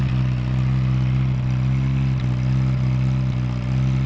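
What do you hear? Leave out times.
Freshly restored 1969 Reliant Regal's small four-cylinder engine running just after being fired up, speaker having said it is on choke. The note holds steady.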